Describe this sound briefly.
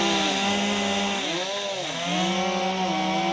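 Chainsaw carving into a palm trunk, the engine revving up and down over and over as the cuts are worked, with a few louder surges.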